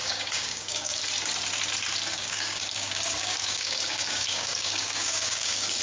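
Electric blender grinding shrimp: a steady motor hum under a dense crackling rattle that grows a little louder as it runs.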